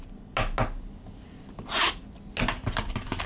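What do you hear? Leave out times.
A box of trading cards being unwrapped and opened: plastic wrapping torn and crinkled.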